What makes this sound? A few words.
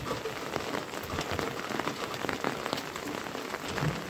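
rain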